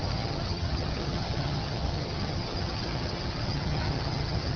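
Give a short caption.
Running water rushing steadily, with a constant high hiss and no breaks.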